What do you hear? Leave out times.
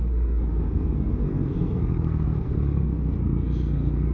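Motorcycle engine with wind noise: running at road speed.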